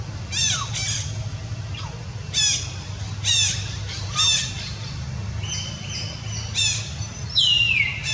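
A series of short, high-pitched animal calls, each with a quick drop in pitch. Near the end come two longer calls that slide downward. A steady low rumble runs underneath.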